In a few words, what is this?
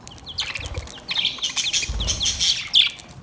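budgerigar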